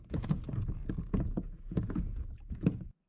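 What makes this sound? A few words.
kayak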